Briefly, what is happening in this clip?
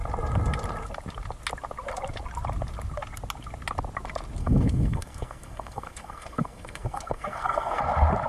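Underwater sound picked up by a submerged camera: low water rumble and sloshing, with a steady scatter of small crackling clicks.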